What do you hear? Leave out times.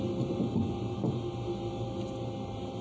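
Steady machinery hum with several fixed tones underneath.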